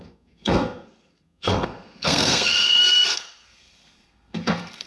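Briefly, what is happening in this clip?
Cordless impact wrench hammering loose the cylinder 4 connecting-rod cap bolts on a Subaru crankshaft in two bursts, each ending in a brief high whine. Short metallic clicks and clinks follow as the rod cap is worked off.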